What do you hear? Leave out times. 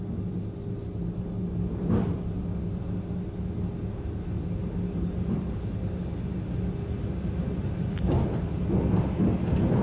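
ET2M electric multiple-unit train, heard on board: a steady electrical hum from the train's equipment.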